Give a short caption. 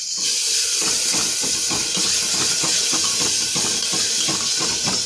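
Tomato and onion masala sizzling as it fries in an aluminium pressure cooker, while a metal spoon stirs and scrapes against the pot in quick repeated strokes.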